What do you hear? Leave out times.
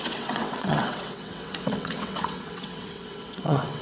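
Thick, foamy homemade liquid soap poured from a plastic mug back into a plastic bucket of the same mixture, over a steady low hum.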